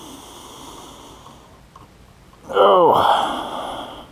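A man's loud, breathy sigh about three seconds in, its voiced note falling steeply in pitch and trailing off, after a faint hiss of breath.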